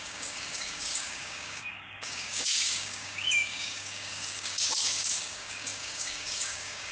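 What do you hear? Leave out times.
Water dripping in slow, separate drops, each a sharp splash with a short high ping, over a low steady hum.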